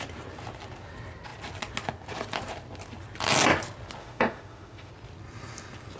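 Nylon tactical EMT pouch being handled and closed up: light fabric rustling, a short loud rasp about three seconds in, and a smaller one a second later.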